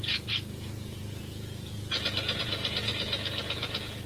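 A steady low engine hum, with two short bursts near the start and a fast, even ticking that starts about halfway through.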